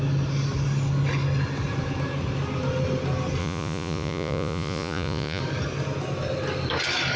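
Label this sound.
excavator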